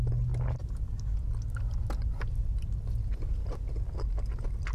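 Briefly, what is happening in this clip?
Close-miked chewing and mouth sounds of someone eating soft food, macaroni and cheese and chicken and dumplings, with a black plastic fork scraping and clicking against a plastic takeout bowl. A steady low hum runs underneath.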